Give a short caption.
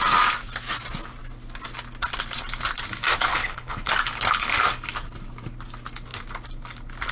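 Trading-card foil pack wrappers being torn open and crinkled, with stacks of cards shuffled and slid against each other in the hands: irregular runs of rustling and tearing with brief pauses between them.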